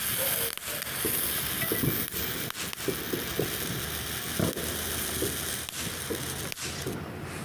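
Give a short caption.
Consumer fountain firework lit and spraying.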